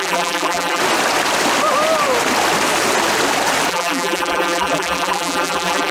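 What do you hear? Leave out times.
River water rushing steadily over stones in a shallow stream.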